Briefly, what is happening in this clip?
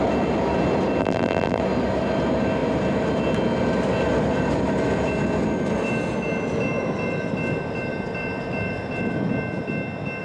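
BNSF GP40M and GP25X diesel locomotives rolling past and away, engines running with rail and wheel noise. After a cut, a locomotive air horn sounds two blasts: a shorter one.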